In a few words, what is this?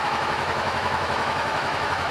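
motorcycle engine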